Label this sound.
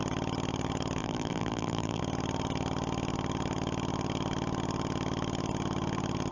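go-kart engine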